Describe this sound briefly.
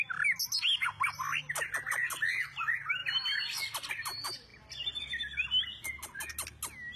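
White-rumped shama (murai batu) singing: varied bursts of clear whistles, some notes held steady, others in quick rattling runs, with short pauses between phrases.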